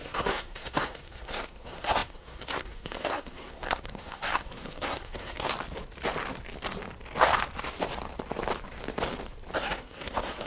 Differdange, Luxembourg - Walking in the snow
Walking in a iced snow, through a beautiful forest.
15 February 2015